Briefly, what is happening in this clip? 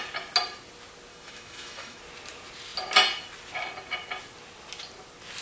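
Small steel parts (washers, a nut and a drill bit used as a spacer) clinking against a steel welding table as gloved hands set them in place: a handful of sharp separate clinks.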